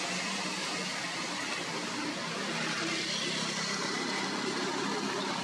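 Heavy diesel trucks approaching on a wet road: a steady engine drone under a broad tyre hiss, growing slightly louder about halfway through.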